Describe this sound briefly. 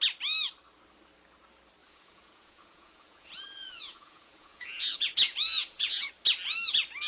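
Great kiskadee (bem-te-vi) calling.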